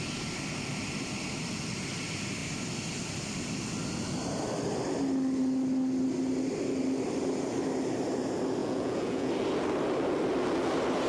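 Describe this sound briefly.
F-35 fighter's single Pratt & Whitney F135 afterburning turbofan on an afterburner takeoff.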